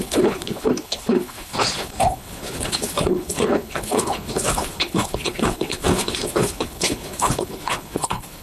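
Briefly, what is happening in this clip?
A pink block of chalk being bitten and chewed right at the microphone: a fast, irregular run of dry and wet crunches, with pasty mouth sounds as the chalk is ground into a white paste.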